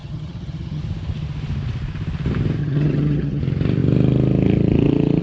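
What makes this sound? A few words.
motorcycle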